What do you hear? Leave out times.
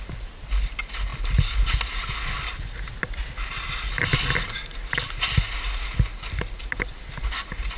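Skis swishing and ploughing through deep powder snow in repeated turns, the hiss swelling and fading.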